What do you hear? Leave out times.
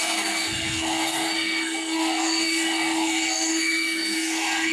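Small electric pet grooming hair dryer running steadily as it is passed over a dog's coat: a constant motor whine over a rush of blown air.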